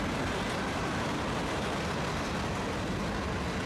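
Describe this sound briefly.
Freight cars (tank cars, covered hoppers and gondolas) rolling past at speed: a steady, loud rush of steel wheels on the rails, with faint thin ringing tones over it.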